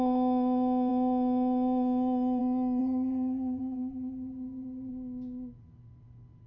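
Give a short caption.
A woman's voice chanting a single long om, held on one steady pitch in its closing hum.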